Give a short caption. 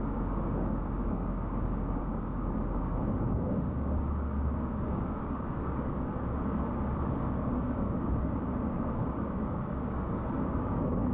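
Steady road noise of a car being driven at speed: tyres on the road and the engine running.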